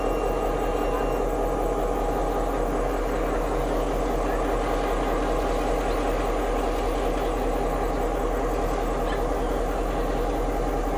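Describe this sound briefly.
Diesel-electric locomotive engine running steadily as the locomotive slowly moves a string of wagons during shunting.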